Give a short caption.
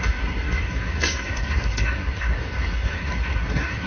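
Freight train of tank cars and hopper cars rolling past at a grade crossing: a steady rumble with wheels clicking over the rail joints. Several steady high tones sound over it.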